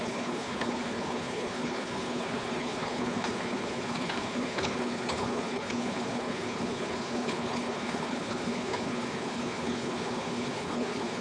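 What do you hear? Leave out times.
Steady hum of a shop fan.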